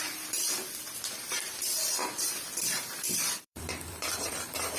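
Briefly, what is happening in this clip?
Sliced onions and garlic sizzling in hot mustard oil in a metal kadhai, with a spatula scraping and clinking against the pan as they are stirred.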